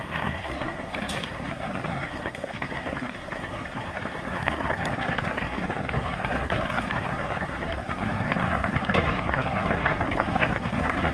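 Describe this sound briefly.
Kimchi stew boiling in a stainless steel pot.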